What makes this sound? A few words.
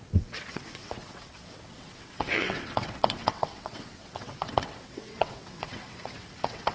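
writing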